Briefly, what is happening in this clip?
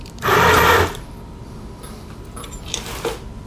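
Cordless power tool run in three short bursts.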